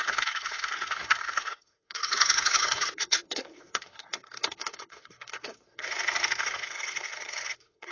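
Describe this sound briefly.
Hand rasp scraping a wooden axe handle in fast back-and-forth strokes.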